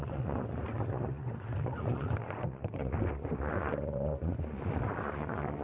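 Strong wind buffeting the microphone over the rush and splash of water along the hull of a Laser 2 dinghy sailing fast downwind in over 20 knots of wind.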